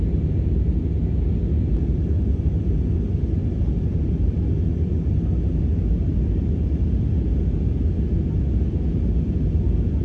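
Airbus A319 passenger cabin in flight: a steady, low rumble of engine and airflow noise heard through the cabin.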